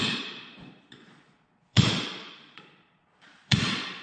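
Three hard metal-on-metal blows, about two seconds apart, each ringing for about a second: a new bearing being driven into place on a round-baler roller.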